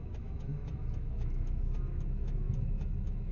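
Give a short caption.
Steady low rumble of a car's engine and tyres, heard from inside the car as it drives along a road.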